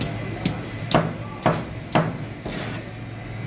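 Knife scraping scales off a large red snapper held up by the tail: a run of sharp scraping strokes, about two a second. Near the end there is one more knock as the fish is laid down on the wooden board.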